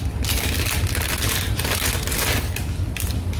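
A small plastic bag crinkling and rustling in the hands as it is torn open, a continuous run of small crackles.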